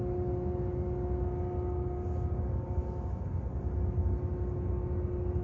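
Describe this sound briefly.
Steady low rumble of the container ship's engines as it passes close by.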